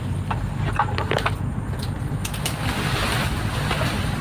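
Rustling of footsteps through grass and undergrowth, with a few light clicks.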